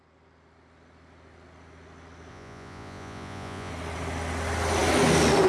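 Motor vehicle engine hum and road noise fading in from near silence and growing steadily louder, loudest about five and a half seconds in, then easing off a little.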